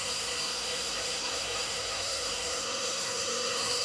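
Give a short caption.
Hydraulic press's electric motor and pump running with a steady hum and whine, its tones shifting a few times.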